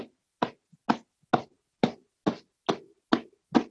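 Fingertip punches thudding into a pillow in quick alternating strokes, a steady rhythm of soft thumps about two a second.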